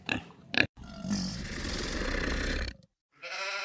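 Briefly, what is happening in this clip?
Animal sounds.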